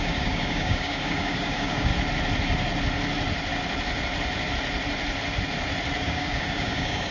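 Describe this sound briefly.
Diesel engine of a boom-truck crane running steadily at idle while the crane is worked.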